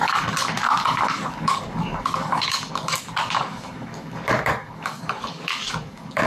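Irregular light clicks and taps as yogurt is spooned from its small pot into cake batter in a plastic mixing bowl with a wire whisk resting in it.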